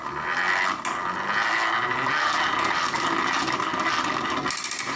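Steel chisel ground against the stone of a Genesee hand-crank bench grinder as the wheel is cranked: a continuous rough, fluttering scrape, with a few sharp clicks near the end. The wheel is off-centre and not running true.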